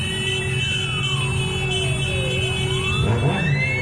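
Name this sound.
siren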